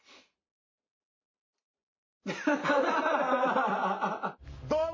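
A couple of seconds of quiet, then two men laughing loudly. Near the end a man shouts a long, drawn-out 'Domo!' held on one pitch.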